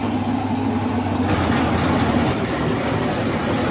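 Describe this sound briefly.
Drag car engines idling as the cars creep slowly through the pits. First comes a black Studebaker-style gasser.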